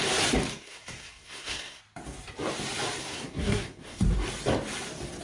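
Packing paper rustling and scraping against a cardboard shipping box as it is pulled out, with a few dull knocks.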